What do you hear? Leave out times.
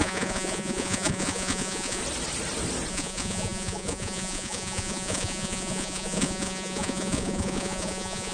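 Torrential rain pouring down, a loud, even hiss.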